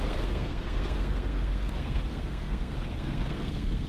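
Loud, steady rumble inside a car's cabin while driving through heavy rain: rain on the roof and windscreen mixed with the car's engine and tyre noise on the wet road.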